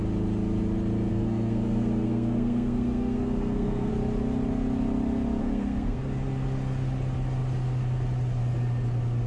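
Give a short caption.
A 1973 VW SP2's air-cooled flat-four, with dual 40 carburettors and a stainless exhaust, heard from inside the cabin.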